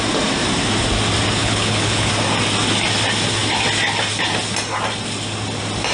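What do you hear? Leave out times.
Metal spatula stirring and scraping curry in a steel pan on a gas range.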